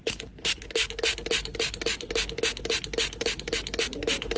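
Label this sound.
spray bottle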